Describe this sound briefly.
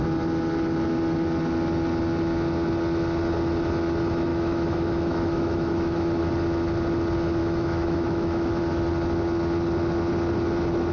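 Yamaha YZF-R125 single-cylinder engine held at high revs in top gear near its top speed: a loud, steady drone whose pitch barely changes.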